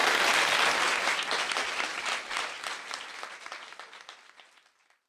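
Audience applause, many hands clapping, loudest at the start and fading away steadily until it is gone about four and a half seconds in.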